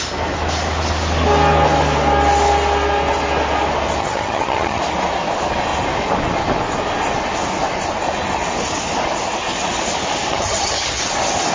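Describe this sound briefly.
WDM3D ALCO diesel locomotive passing close by.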